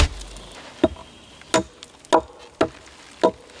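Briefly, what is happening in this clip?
Rustling and scraping as a dead pine log is handled and stood upright in a sandy pit.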